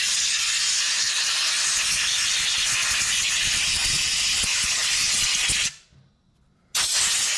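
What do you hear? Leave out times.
Compressed-air blow gun hissing in long blasts as it blows the cleaning water out of carburetor parts after an ultrasonic bath.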